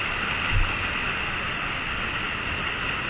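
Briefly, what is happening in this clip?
Mountain stream rushing over rocks: a steady hiss of running water.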